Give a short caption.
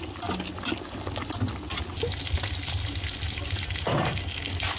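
Metal spoon stirring chopped cabbage and tomato paste frying in a metal pan, clinking against the pan again and again over a low sizzle.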